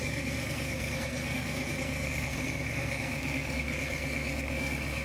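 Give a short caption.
1968 Chevrolet C10 pickup's engine idling steadily.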